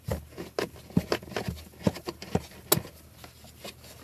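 Screwdriver working a screw out of a metal bracket under a car dashboard: about a dozen irregular small clicks and taps of tool and screw, thinning out in the last second or so.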